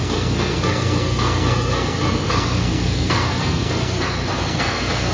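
Flux-cored arc welding crackling and sizzling steadily, over a steady low hum.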